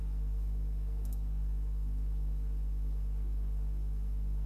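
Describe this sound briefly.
Steady low electrical hum that does not change.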